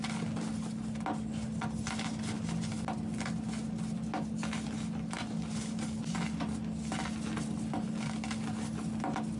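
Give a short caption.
Hands squeezing and crumbling packed clumps of baking soda.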